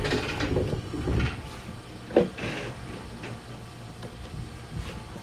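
Irregular mechanical clicks and knocks inside the cab of a commuter train standing still, over a low steady hum, with the loudest knock a little before halfway.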